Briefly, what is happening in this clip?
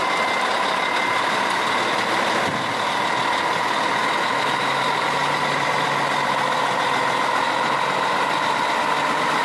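Heavy diesel truck engine running as the crane truck manoeuvres.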